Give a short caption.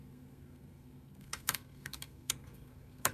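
Plastic LCD bezel of an HP Chromebook 14a being pried off by hand: irregular clicks and snaps, coming in clusters, as its clips let go and the strong adhesive holding it pulls free.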